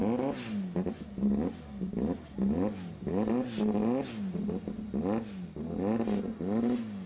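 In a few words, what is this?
car engine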